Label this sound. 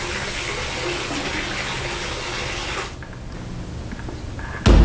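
water tap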